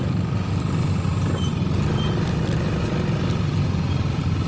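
Motorcycle engine running steadily at low speed, a continuous low hum.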